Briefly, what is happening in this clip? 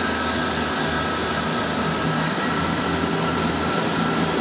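Class 159 diesel multiple unit running on the rails: its underfloor diesel engines work under a steady high-pitched whine, over rumbling wheel and track noise.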